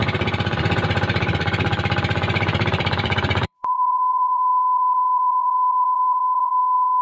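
A boat engine running with a fast, steady pulsing beat, cut off abruptly about three and a half seconds in. After a moment's silence, a steady one-pitch test-tone beep of the kind played with colour bars follows.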